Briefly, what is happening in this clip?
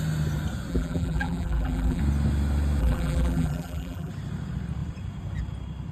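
Four-wheel-drive engines revving as they drive through soft dune sand, the pitch rising and falling.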